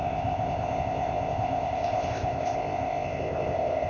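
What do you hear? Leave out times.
Seoul Subway Line 4 electric train running on the Jinjeop Line, heard from inside the car: a steady rolling rumble as it travels into a tunnel.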